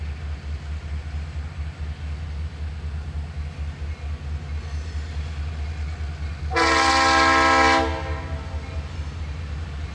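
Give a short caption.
Horn of an approaching EMD diesel freight locomotive blowing the grade-crossing signal.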